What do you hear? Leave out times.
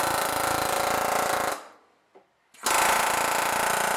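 Pneumatic air hammer flow-forming the flange of a thin sheet-aluminium wing rib over a form block.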